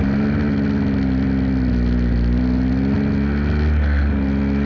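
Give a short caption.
Small two-stroke gas engine of a Redcat Rampage MT Beast 1/5-scale RC monster truck idling while the truck stands still, heard close up from on board. The idle runs loud and steady, its pitch wavering slightly.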